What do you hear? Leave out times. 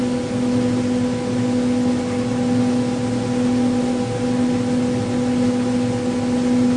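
A steady hum of a few held tones, one low and strongest with fainter higher ones above it, unchanging throughout. The footsteps the group hears at this moment are not on the recording.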